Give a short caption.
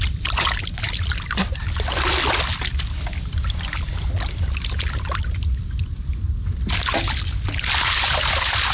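Hands splashing and sloshing through shallow muddy water while groping for fish, in short irregular splashes.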